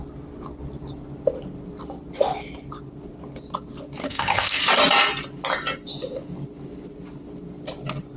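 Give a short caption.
Mouth sounds of someone eating fish by hand: chewing and lip-smacking, with occasional clinks on a glass plate.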